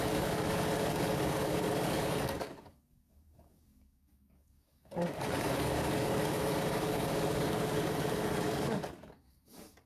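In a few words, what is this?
sewing machine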